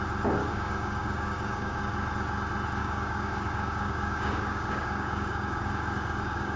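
Small airbrush compressor running with a steady hum, with a single light knock about half a second in.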